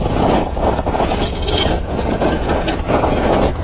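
Rubber tires and chassis of an Axial Capra RC rock crawler scraping and crunching against sandstone walls as it scrubs through a tight rock slot; a faint, irregular scraping.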